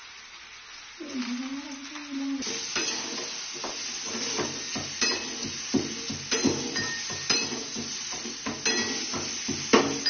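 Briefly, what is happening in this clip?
Whole dried red chilies and spices being pounded with a metal pestle in a metal mortar.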